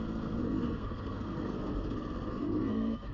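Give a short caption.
A 300cc two-stroke enduro dirt bike's engine running, a steady drone at low speed.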